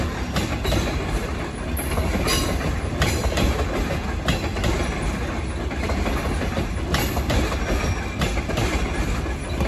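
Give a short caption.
A train of green passenger coaches rolling past, its wheels clicking over rail joints and points in an irregular clickety-clack over a steady rumble.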